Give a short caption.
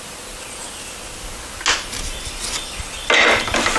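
A poplar board being shifted and slid against the metal table and fence of a miter saw.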